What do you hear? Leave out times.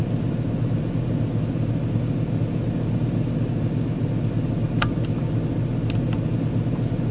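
Steady low hum of an idling engine.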